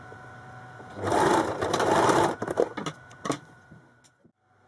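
Electric sewing machine sewing in a zip: one short run of stitching lasting about a second and a half, starting about a second in, then a few clicks as it stops.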